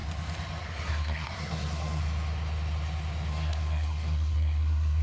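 Norfolk Southern SD60E diesel-electric locomotives, EMD 16-cylinder two-stroke diesels, working hard under a loaded coal train as they pass close by: a deep, steady engine drone over the running noise of the train.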